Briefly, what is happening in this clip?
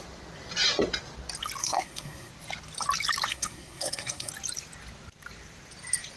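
Wet squelching and splashing as a hand scoops ground masala paste out of the hollow of a stone wet grinder (aattukal), with water poured in to rinse out the last of the paste. Short, irregular splashes and drips.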